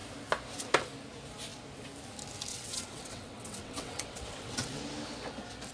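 Handling noise from an opened tablet being moved on a bubble-wrap mat: two sharp clicks about half a second apart near the start, then scattered light clicks and rustling.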